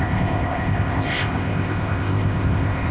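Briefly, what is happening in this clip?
Canadian National freight train with diesel locomotives moving slowly past, a steady drone of engines and wheels on the rails.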